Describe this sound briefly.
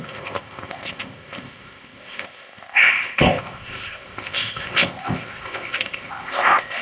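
Hands working parts inside a combi boiler's casing: scattered clicks and knocks of plastic and metal components, with a few short scraping rustles.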